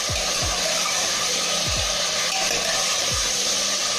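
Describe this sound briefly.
Metal slotted spoon stirring drumstick pods and potatoes in masala inside an aluminium pressure cooker, over a steady sizzle of frying.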